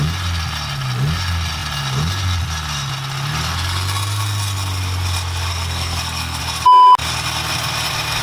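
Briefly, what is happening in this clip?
Honda S2000's four-cylinder DOHC VTEC engine running.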